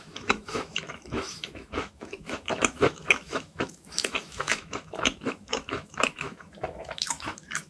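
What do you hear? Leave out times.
Close-miked eating sounds: a person chewing cream-filled crepe cake, with a steady run of quick mouth clicks and lip smacks and sucking cream off a finger.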